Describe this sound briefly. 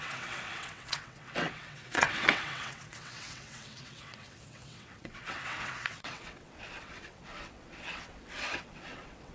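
Gritty rustling and crunching of butter being rubbed into dry cornmeal by hand in a wooden dough bowl, with scattered light clicks. In the later part, sharper taps and cracks come as eggs are broken into a stoneware bowl.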